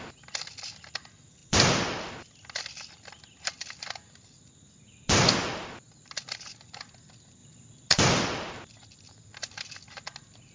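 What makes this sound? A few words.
toy gun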